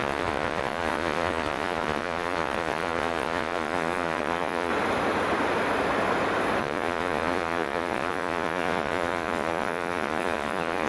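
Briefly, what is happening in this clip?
Steady rushing of a shallow river flowing fast over stones, with a low rumble of wind on the microphone.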